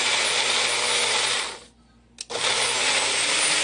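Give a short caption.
Countertop blender running in short pulses while blending a homemade barbecue sauce.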